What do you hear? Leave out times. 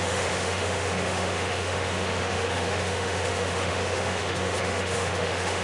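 Steady low electric hum with an even, airy whoosh over it: a fan motor running without letup.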